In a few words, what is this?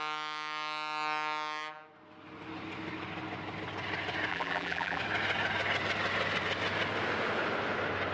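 train horn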